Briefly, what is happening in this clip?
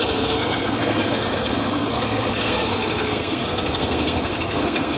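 Homemade circular saw bench ripping planks of hard, dry acacia wood.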